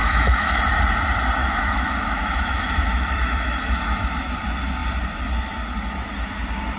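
Turbofan engines of a wide-body jet airliner passing close by at low speed: a steady high whine of several held tones over a low rumble. A brief knock comes about half a second in.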